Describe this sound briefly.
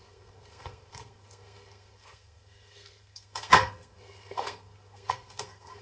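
Irregular sharp knocks and clicks of a small Boker PSK knife and raw chicken pieces against a plastic cutting board as the chicken is jointed.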